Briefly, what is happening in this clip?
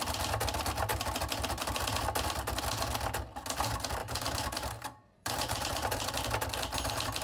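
Fast typing on a 1975 Royal Custom III manual typewriter: a continuous rapid clatter of keys and typebars striking, broken by a few short pauses.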